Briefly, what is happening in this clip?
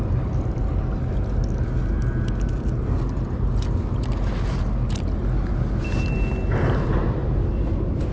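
Water splashing and sloshing around a wading angler as a hooked flounder thrashes at the surface and is scooped into a landing net, over a steady low rumble.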